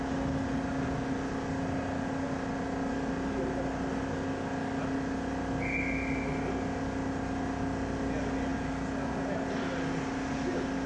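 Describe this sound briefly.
Steady machinery hum of an indoor ice arena, made of several constant tones over a noisy haze, with faint scattered knocks from play on the ice.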